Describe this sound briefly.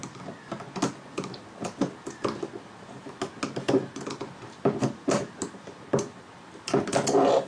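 Scattered light clicks and taps of a metal-tipped loom hook and rubber bands against the clear plastic pegs of a rubber-band loom, as bands are hooked up and over, row by row.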